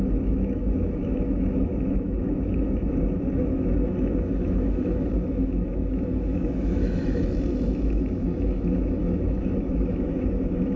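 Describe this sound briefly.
Loud, steady low rumble of wind and road motion noise on a microphone moving along a road with a group of road cyclists.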